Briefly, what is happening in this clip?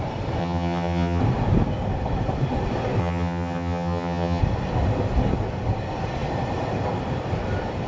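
Container wagons of a freight train passing close at speed: a steady rumble of wheels on rails, with a few sharp knocks from the wheels over the track.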